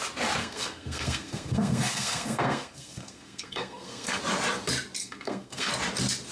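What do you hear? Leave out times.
Utility knife scoring a vinyl plank along a speed square: a run of short scraping strokes, mixed with knocks of the plank and square being moved on the floor.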